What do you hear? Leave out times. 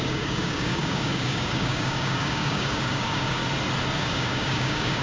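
Steady drone of a running engine or motor.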